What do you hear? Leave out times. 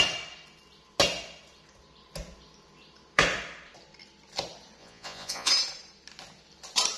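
Kitchen knife chopping on a round wooden cutting board.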